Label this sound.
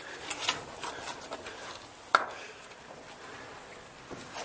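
movement noise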